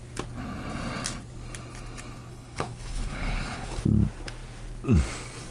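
Trading card and plastic sleeve being handled, with faint rustling and small clicks. Two soft low thumps about three and a half and four and a half seconds in are the loudest sounds.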